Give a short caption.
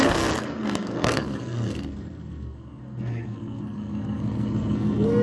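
Dodge Charger engine idling loudly.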